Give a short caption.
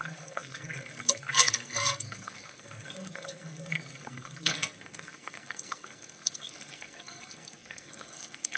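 Oil sizzling and crackling around fish shallow-frying in a nonstick pan, with a few sharp clicks and scrapes from a steel spatula and a wooden spatula against the pan as the fried fish is lifted.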